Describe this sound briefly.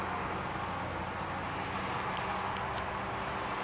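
Steady street traffic noise, an even rumble of passing cars.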